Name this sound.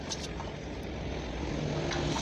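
blowtorch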